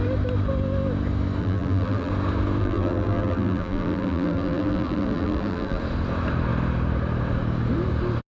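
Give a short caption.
Honda Grom's small single-cylinder engine running steadily under way.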